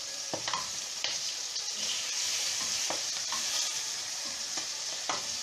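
Stuffed red chillies sizzling in hot mustard oil in a non-stick kadai, with a metal slotted spatula scraping and tapping against the pan now and then as they are turned.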